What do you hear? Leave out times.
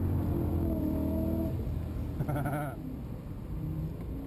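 BMW E92 M3's V8 running at high revs while the car drifts, heard from inside the cabin.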